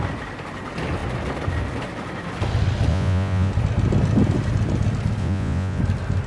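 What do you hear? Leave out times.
Street background noise with a steady hum of traffic.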